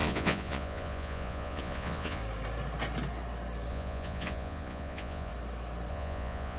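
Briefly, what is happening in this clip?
Komatsu PC78US excavator's diesel engine running steadily under load, with a constant whine over the drone.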